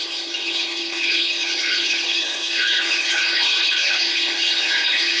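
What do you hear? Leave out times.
Steady kitchen background noise.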